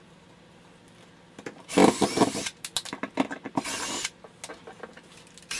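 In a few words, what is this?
cordless drill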